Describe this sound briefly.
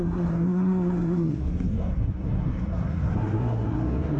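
A motocross bike's engine heard onboard, close to the microphone, revving up and dropping back over and over as the throttle is opened and shut through the race's corners and straights.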